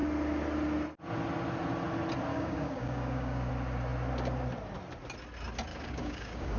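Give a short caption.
A heavy excavator's diesel engine runs steadily.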